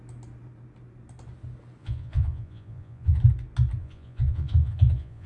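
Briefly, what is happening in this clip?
Typing on a computer keyboard: a few faint taps.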